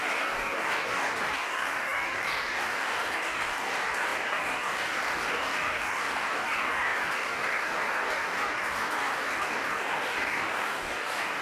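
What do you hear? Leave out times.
Applause from a small seated audience, steady and unbroken.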